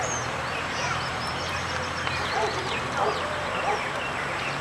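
Many birds chirping and calling over one another in quick short notes, with a steady low hum underneath.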